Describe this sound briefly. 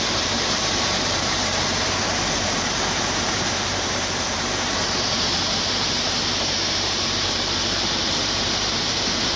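Steady, loud rushing air noise from dyno cell cooling fans, with a faint low hum underneath.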